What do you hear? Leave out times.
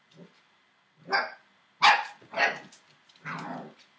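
Seven-week-old Entlebucher Mountain Dog puppies barking.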